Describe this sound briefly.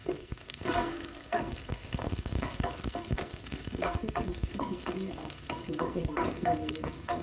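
Cumin seeds and chopped garlic sizzling in hot mustard oil in a stainless-steel kadhai, with a spoon stirring and clicking against the steel.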